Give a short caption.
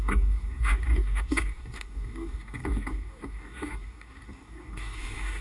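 Wind buffeting the deck-mounted camera's microphone in gusts, over water rushing past a sailboat's hull.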